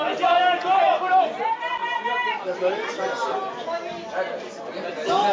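Voices of footballers and spectators calling out and chattering during play; the words are not clear.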